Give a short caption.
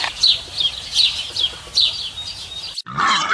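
Animal calls from two different animals. First comes a run of fast, pulsing pitched calls.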